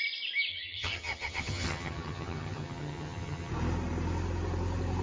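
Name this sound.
engine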